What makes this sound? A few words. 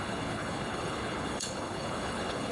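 folding knife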